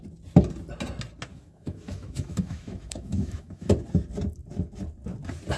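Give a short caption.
Hard plastic parts of a washing machine's replacement drain pump knocking, clicking and rubbing against the tub's outlet and mounting as the pump is pushed and worked into place by hand. The thunks and scrapes come irregularly, in clusters.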